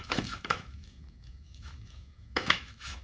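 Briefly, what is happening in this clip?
Small two-forward, one-reverse gearbox being turned by hand.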